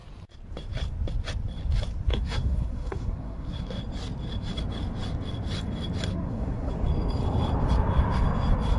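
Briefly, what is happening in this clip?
A hatchet blade scraping and shaving along a thin wooden stick in many quick rasping strokes.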